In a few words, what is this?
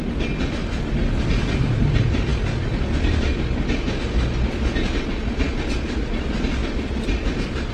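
workshop noise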